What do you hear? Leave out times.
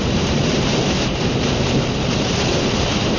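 Strong hurricane wind blowing hard across the microphone, a loud, steady rush of noise that swells slightly in gusts.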